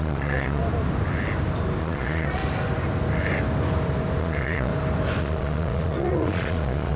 Soundscapes > Urban
052 DMBPARK CONSTRUCTION-NOISES DUCKS PIGEONS
birds, construction, pigeons